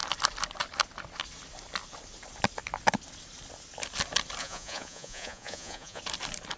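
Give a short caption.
Akita dog eating from a plastic bowl.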